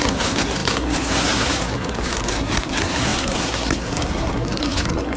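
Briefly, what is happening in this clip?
Crinkly plastic packing wrap crackling and rustling as it is handled and torn open by hand.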